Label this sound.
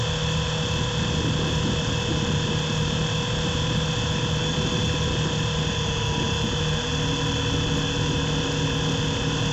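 RC helicopter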